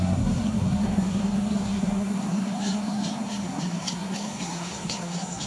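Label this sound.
engine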